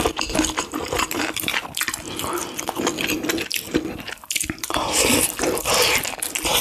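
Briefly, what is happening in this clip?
Close-miked chewing of spicy braised pork ribs with rice cakes and mushrooms: a dense, irregular run of small clicks and mouth sounds, with a couple of brief pauses.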